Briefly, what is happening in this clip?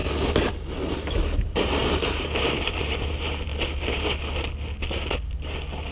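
Paper towel scrubbing and scraping over a painted engine valve cover, wiping off brake cleaner and dirt, with paper rustling.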